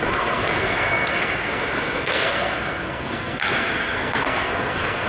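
Ice hockey stick-and-puck impacts: one sharp crack about three and a half seconds in is the loudest, with a smaller knock before it and two light taps after, over the steady hubbub of the rink.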